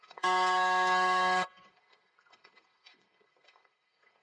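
One long blast of a signal horn, about a second long, loud and steady, sounding a race start signal; faint water splashing follows.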